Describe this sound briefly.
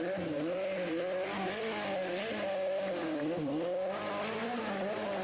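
Yamaha sport motorcycle doing a burnout: the engine is held at high revs, its pitch wavering up and down, while the spinning rear tyre scrubs on the asphalt.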